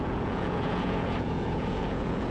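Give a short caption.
Off-road side-by-side engine running steadily while driving on a trail. It is a constant drone that holds nearly one pitch.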